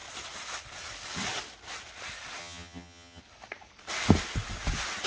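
Thin plastic bag crinkling and rustling as it is pulled open and handled, with a louder thump about four seconds in.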